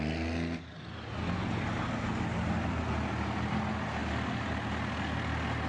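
Dodge Ram's Cummins diesel engine running at low speed as the pickup rolls past and pulls up alongside another truck, a steady low drone. There is a brief edit cut about half a second in.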